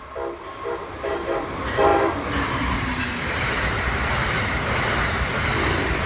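Amtrak passenger train sounding its horn in several short blasts as it nears, then passing at speed through the station with a loud, steady rush of wheels and cars.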